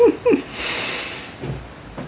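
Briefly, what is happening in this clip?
A man's soft nasal chuckle: a breathy puff.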